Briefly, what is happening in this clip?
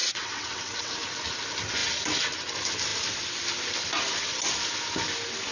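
Fresh spinach and greens sizzling as they sauté in olive oil in a stainless steel pot, stirred with a wooden spatula.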